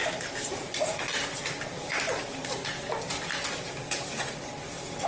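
Young puppies nursing on their mother, with faint, scattered short squeaks and suckling clicks, roughly one or two a second.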